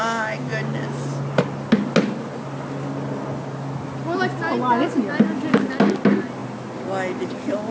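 Wooden bee package being knocked to shake the last bees into the hive: a few sharp knocks about one and a half seconds in and a quicker cluster of knocks around six seconds, over a steady low hum.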